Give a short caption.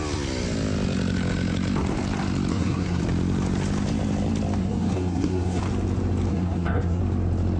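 Chainsaw revved up and down in repeated quick throttle bursts while felling walnut trees, over the steady run of a diesel machine's engine.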